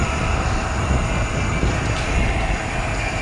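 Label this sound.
electric reel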